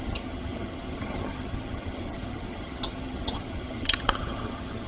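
A handful of short sharp clicks from computer mouse and keys, spread out, over a low steady hum.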